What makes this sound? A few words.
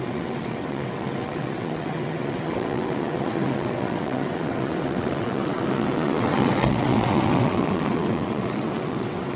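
car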